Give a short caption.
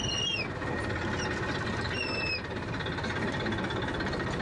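Tractor diesel engine running as the tractor drives along.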